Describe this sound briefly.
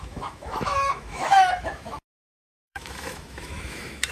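Chickens clucking in quick, repeated short calls, with a few louder calls standing out.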